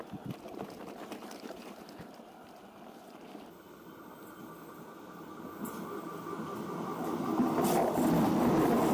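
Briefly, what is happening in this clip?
Passenger train on the Wollongong–Central line approaching and passing.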